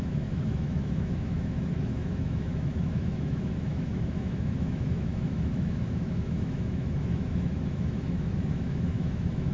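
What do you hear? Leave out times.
Air conditioner running: a steady, unbroken low rumble.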